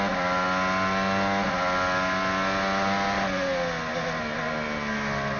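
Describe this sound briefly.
IndyCar's twin-turbocharged 2.2-litre Honda V6 at racing speed, heard onboard.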